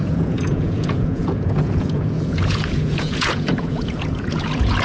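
A boat motor running at a steady low hum. Scattered clicks and knocks come in the middle, and a sharp knock sounds near the end.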